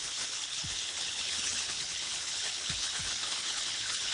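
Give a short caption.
Sliced onion, peppers and tomatoes hitting a frying pan of hot olive oil and sizzling loudly and steadily.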